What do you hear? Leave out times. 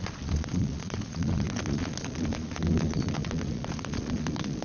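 Thunderstorm rain falling as heavy drops, heard as many separate sharp taps.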